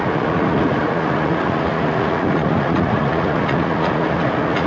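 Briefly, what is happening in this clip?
The ferry's engine runs steadily while the boat is under way.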